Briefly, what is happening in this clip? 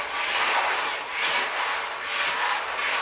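Sauer & Steiner infill hand plane taking repeated short strokes across a hardwood tabletop, the blade shaving wood in a run of quick scraping swishes. This is the sound of smoothing tear-out around a hard knot where the grain reverses.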